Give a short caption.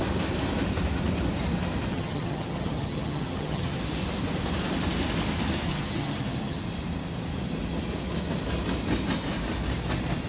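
Empty covered hopper cars of a freight train rolling past: steel wheels clickety-clacking on the rails over a steady rumble, swelling and easing in waves as the cars go by.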